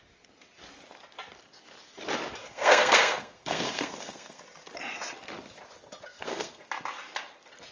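Footsteps and knocks as a person climbs an aluminium ladder, in irregular noisy bursts. The loudest burst comes about two and a half to three and a half seconds in.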